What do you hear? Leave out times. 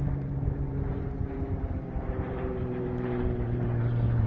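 Engine drone.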